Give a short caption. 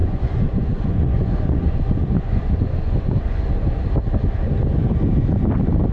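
Wind buffeting the microphone of a mountain bike coasting fast downhill on a paved road: a loud, steady, deep rumble that rises and falls.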